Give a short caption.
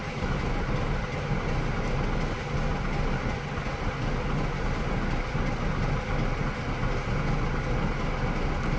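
Engines idling: a steady low rumble heard from inside a waiting car.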